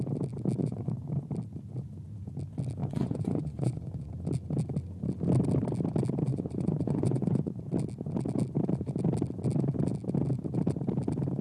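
Interior noise of a 1999 Volkswagen New Beetle driving slowly: a low engine and tyre rumble with frequent scratchy rattles and scrapes. The rumble grows louder about five and a half seconds in.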